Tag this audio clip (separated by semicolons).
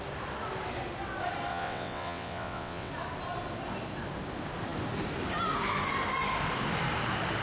Basketball; Kids; School; Outdoors; Playing; Crowds; Ambience